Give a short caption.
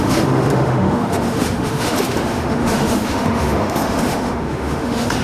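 Hands rummaging through a zippered fabric backpack: rustling fabric and small clicks of zips and contents being handled.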